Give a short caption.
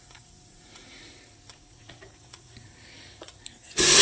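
A few faint clicks over quiet room tone.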